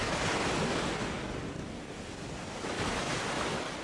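Surf on a beach: two swells of rushing wave noise, one at the start and another about three seconds in.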